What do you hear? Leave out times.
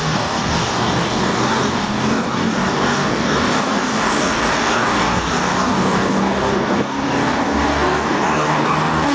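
Class 101 diesel multiple unit pulling past along the platform, its diesel engines running with wheel and rail noise.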